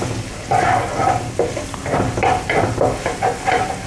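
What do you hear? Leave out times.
Crushed garlic sizzling lightly in hot oil in a wok, stirred with a wooden spatula that scrapes across the pan in a string of irregular strokes.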